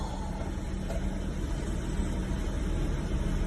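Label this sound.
freight train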